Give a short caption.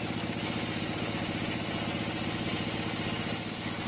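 Band sawmill running steadily, its engine droning as the blade saws through a mahogany log.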